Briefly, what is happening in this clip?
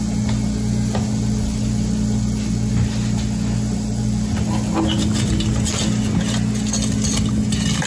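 Crispy air-fried bitter gourd chips clattering and scraping as they are tipped out of a nonstick air fryer basket onto a plate and pushed along with a silicone spoon.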